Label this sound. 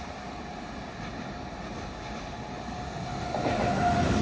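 train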